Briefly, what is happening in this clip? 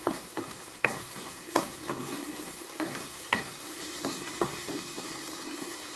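Wooden spatula stirring and scraping a thick shallot chutney paste frying in oil in a pan, with a faint sizzle.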